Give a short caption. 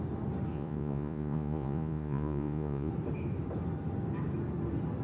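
Steady low rumble of airport apron noise around a parked airliner at the gate, from aircraft and ground equipment running, with a few faint short sounds above it.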